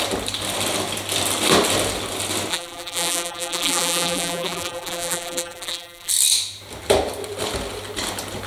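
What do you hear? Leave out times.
A plastic bag crinkling and small model overhead-line masts clicking against each other as they are sorted through by hand.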